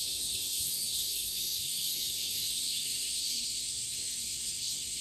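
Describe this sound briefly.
Many cicadas calling together in the trees.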